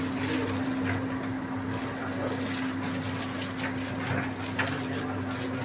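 A steady low mechanical hum, with a few faint clicks and ticks of kitchen utensils.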